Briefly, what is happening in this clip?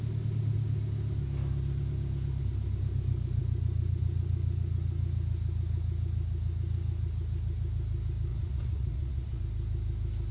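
2022+ Subaru WRX's turbocharged 2.4-litre flat-four idling steadily through a Noble 3-inch stainless steel cat-back exhaust with four straight-through mufflers and quad tips.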